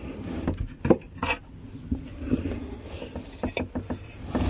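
Horsefield tortoise biting and chewing a dandelion leaf: small irregular crunches and clicks, with a louder cluster near the end.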